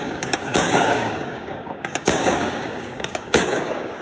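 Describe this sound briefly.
Fireworks going off.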